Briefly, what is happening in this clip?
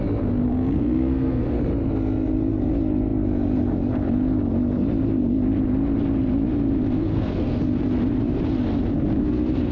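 Dirt bike engine running while being ridden.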